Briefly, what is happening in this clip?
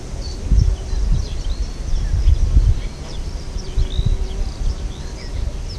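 Many small birds chirping and trilling, short overlapping calls throughout.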